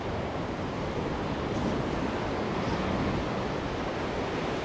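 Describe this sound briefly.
Small ocean waves breaking and washing up a sandy beach, a steady rush of surf.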